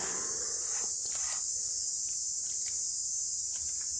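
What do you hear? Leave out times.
Steady high-pitched buzzing of a forest insect chorus, with a few faint clicks and rustles.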